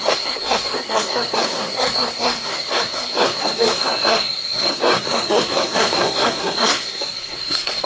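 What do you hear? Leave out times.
Dry sticks and brush being handled at a small campfire that is being built up for embers.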